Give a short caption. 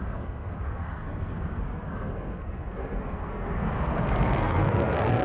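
Lockheed Martin F-35 Lightning II's single afterburning Pratt & Whitney F135 turbofan at full afterburner on takeoff and climb-out.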